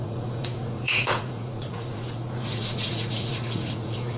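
Two sharp clicks close together about a second in, then hands rubbing body lotion in with a soft, uneven swishing.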